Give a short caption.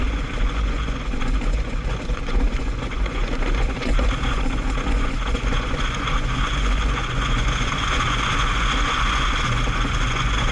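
DN iceboat's steel runners hissing and rumbling across smooth lake ice while under sail.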